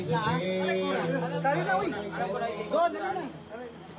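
People talking and chattering, with a low steady note ringing underneath for about the first two seconds.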